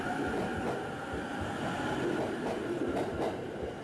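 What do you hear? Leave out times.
Electric commuter train departing: it pulls out and accelerates past with a whine that rises in pitch, over the rumble and clatter of its wheels on the rails.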